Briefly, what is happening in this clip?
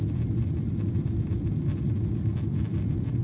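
Steady low rumble of a jet airliner's cabin noise during the climb after takeoff, its engines and airflow heard from a window seat near the wing.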